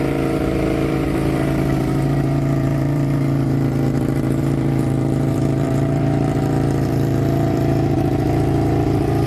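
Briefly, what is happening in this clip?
Aprilia RSV 1000R's 60-degree V-twin engine idling steadily.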